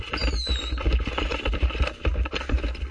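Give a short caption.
Rustling, knocking and low buffeting from a rifle-mounted action camera being jostled as the player moves with the gun, with wind on the microphone.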